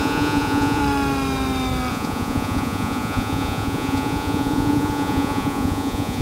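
Electric motor and propeller of a ZOHD Dart XL flying wing, droning faintly as it flies past. Its pitch wavers slowly up and down.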